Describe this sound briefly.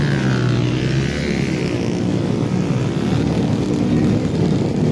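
Small motorcycle and scooter engines running and revving as a steady stream of bikes passes close by, their pitch rising and falling with each pass.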